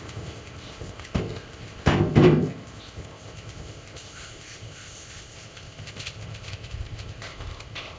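Kitchen sounds at a charcoal grill: a steady low hum, a short loud clatter about two seconds in, and scattered light knocks and rustling.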